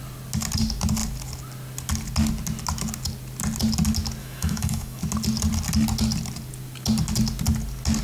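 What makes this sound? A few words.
computer keyboard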